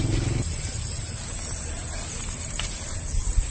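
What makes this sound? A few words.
insects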